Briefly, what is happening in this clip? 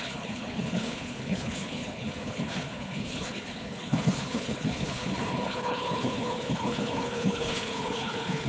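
Metro train running on an elevated track, heard from inside the car: a steady rumble with irregular rail clatter.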